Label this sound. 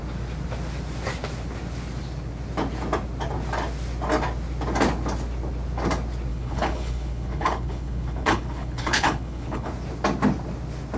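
knocks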